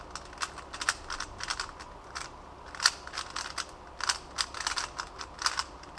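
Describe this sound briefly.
A 3x3 Rubik's Cube being turned fast in a speed solve.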